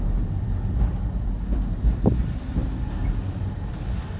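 Great Orme Tramway cable-hauled tramcar running downhill: a steady low rumble of its wheels on the rails, with one brief sharper noise a little over two seconds in.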